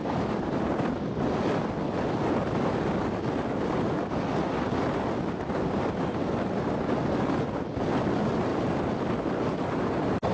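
Wind buffeting the microphone, a steady rumbling rush that dips briefly near the end.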